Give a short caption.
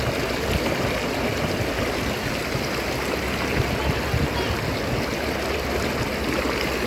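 Shallow river running over stones: a steady babble of flowing water.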